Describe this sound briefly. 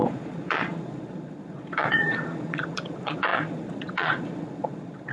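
A person biting into and chewing a chicken wing.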